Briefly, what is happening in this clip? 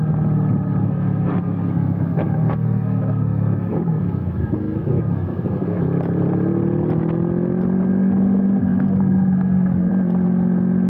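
Yamaha R25's parallel-twin engine running while riding, its note rising as the bike accelerates and sinking slowly as the throttle eases, with two such climbs.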